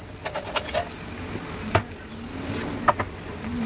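Wooden chopsticks clicking and scraping against a coated wok as udon noodles and onion are stir-fried, a few sharp taps over a faint steady sizzle.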